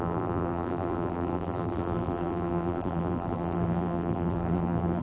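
Steady low rumble with a faint steady hum in an underground subway station, getting slightly louder near the end.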